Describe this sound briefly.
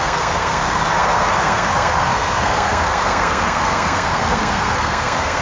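Crickets chirring in one continuous thin, high-pitched trill over a steady low background rumble.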